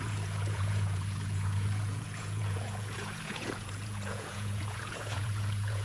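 River water rippling and lapping around a kayak, with a low steady hum underneath that cuts out briefly a few times.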